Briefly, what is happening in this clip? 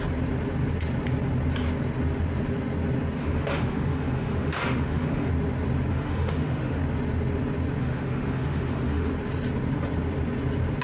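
A steady low hum or rumble runs throughout. Over it come soft wet squishes and a few light clicks as hands work marinade into a raw whole chicken in a plastic bowl.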